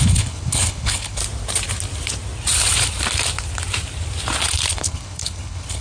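Rustling and crackling of dry leaves and brush underfoot as someone walks through dense shrubs, in a few irregular bursts, with a soft thud near the start.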